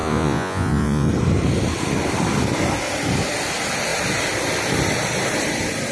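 Traffic passing on a city street, with wind rumbling on the microphone; the noise drops off near the end.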